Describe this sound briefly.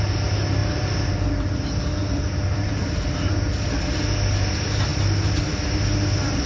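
Inside a diesel passenger train running at speed: a steady low engine hum over wheel-on-rail rumble.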